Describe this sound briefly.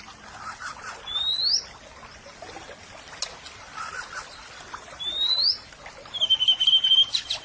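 Orange-headed thrush (anis merah) singing: a string of short, loud whistled phrases made of quick rising and falling glides and trills, with short pauses between them, over a faint steady hiss.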